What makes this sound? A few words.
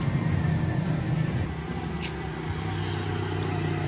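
engine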